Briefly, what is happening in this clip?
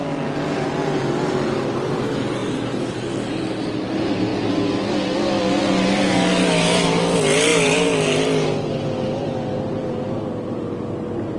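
Engine of a 7-litre class racing hydroplane, an inboard V8, running at speed with its pitch wavering.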